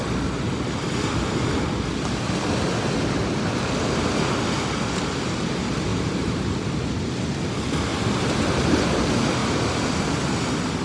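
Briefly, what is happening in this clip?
Ocean surf washing onto the shore, a steady rush that swells and eases as the waves come in, with wind buffeting the microphone.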